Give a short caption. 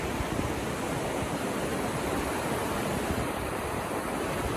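Ocean surf breaking and washing up a sandy beach, a steady rushing without pause, with wind rumbling on the microphone.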